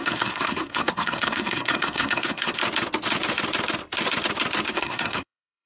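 Typewriter keys clacking in a rapid, even run of about seven strokes a second, with two short breaks, as text is typed out; it stops suddenly shortly before the end.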